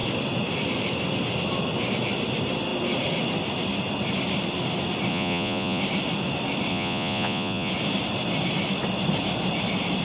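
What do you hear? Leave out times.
A steady chorus of night insects, trilling at several high pitches without a break.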